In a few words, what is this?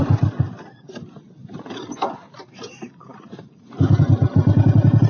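motorcycle exhaust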